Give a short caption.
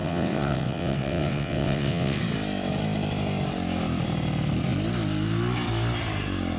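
Small Honda dirt bike's single-cylinder engine running close by.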